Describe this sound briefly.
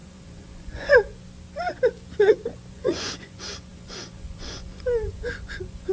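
A woman's voice giving a child puppet sad, wordless whimpers and moans.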